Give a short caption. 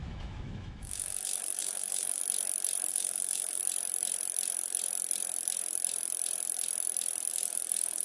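Road bike's rear freehub ticking rapidly as the wheel spins without pedalling, the coasting click of the ratchet pawls.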